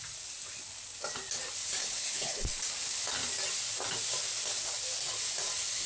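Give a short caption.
Onion, garlic, tomato and ginger sizzling in hot oil in a metal wok.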